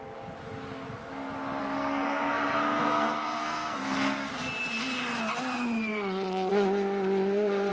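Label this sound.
rally car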